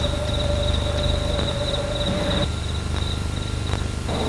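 Crickets chirping steadily in a faint pulsing trill, with a faint steady hum underneath that stops a little past halfway.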